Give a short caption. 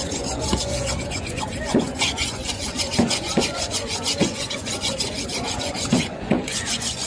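A knife scraping the scales off a skin-on piece of barramundi in fast, even rasping strokes, with occasional knocks of the knife and fish.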